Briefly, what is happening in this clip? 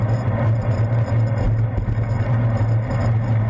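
Steady, loud rumble of wind and road noise from riding a bicycle on wet streets, picked up by a handlebar-mounted GoPro.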